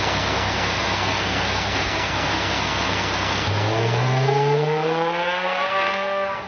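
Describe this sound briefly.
BMW E60 M5's V10 running on a rolling-road dyno.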